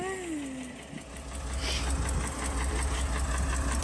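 A mobile crane's engine running at idle: a low, evenly pulsing rumble that swells in about a second in and holds steady.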